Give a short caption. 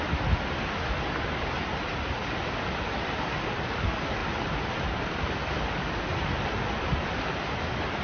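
Shallow river riffle rushing over rocks: a steady, even rush of water.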